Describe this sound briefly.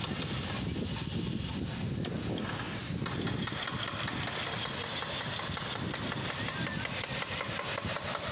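Diesel engines of construction machinery, a backhoe loader and an excavator, running steadily with a fast, even pulsing.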